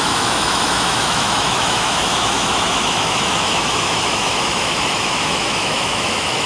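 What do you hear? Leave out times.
Waterfall rushing: a steady rush of falling water.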